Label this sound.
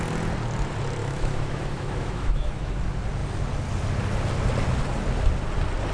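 wind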